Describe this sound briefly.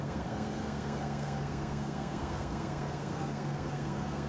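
Sound Transit Link light rail car running, heard from inside the passenger cabin: a steady rolling rumble with a constant low hum.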